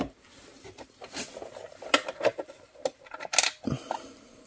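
Light clicks and taps of hands handling the pieces of a small model supermarket diorama, about a dozen scattered knocks with soft rustling between them.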